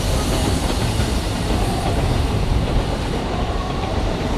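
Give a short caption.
Keikyu 2000 series electric train pulling out of the station, its wheels rumbling and clattering over the rails as the last cars pass and draw away.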